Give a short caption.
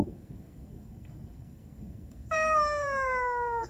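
Calico cat meowing.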